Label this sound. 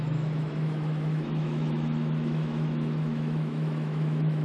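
drone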